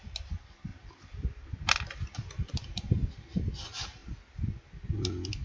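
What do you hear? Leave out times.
Typing on a computer keyboard: irregular key clicks while Korean text is entered and a hanja character is chosen from the input-method list.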